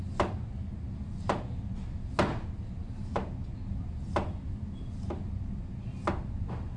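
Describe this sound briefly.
Kitchen knife cutting through raw squash and knocking on a cutting board.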